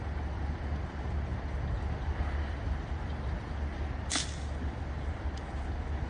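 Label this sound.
air rifle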